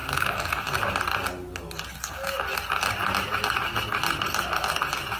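Metal teaspoon stirring fast in a small ceramic bowl, scraping and clinking against its sides as white miso is worked smooth in a little oat milk. There is a brief pause about one and a half seconds in.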